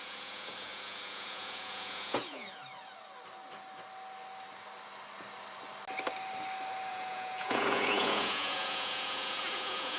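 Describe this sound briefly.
Bosch table saw running with a steady motor whine.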